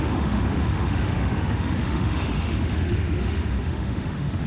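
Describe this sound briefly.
Freight train cars, mostly tank cars, rolling past close by.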